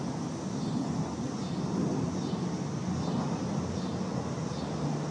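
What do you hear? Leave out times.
Steady low rumble of distant traffic under general outdoor background noise.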